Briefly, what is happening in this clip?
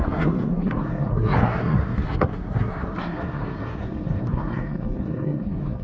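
Motorized bangka (Philippine outrigger boat) engine running steadily, with a few short knocks over it.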